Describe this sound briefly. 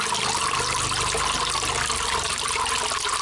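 Small cement waterfalls spilling water into an aquarium, a steady splashing trickle.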